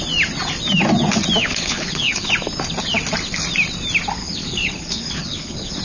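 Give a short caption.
Birds chirping in many quick, falling notes, over a steady high hiss.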